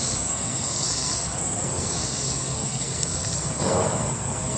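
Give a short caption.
Insects chirping.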